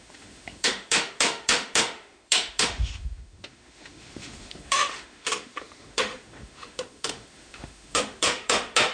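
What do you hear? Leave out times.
Body hammer striking a steel stake pocket laid over a metal stand, straightening its edge.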